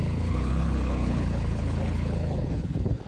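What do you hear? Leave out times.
Small commuter motorcycle engine running steadily while being ridden.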